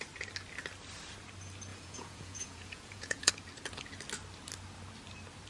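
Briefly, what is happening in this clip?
Cats chewing and crunching small crunchy cat treats off little plates: irregular soft crunches and clicks.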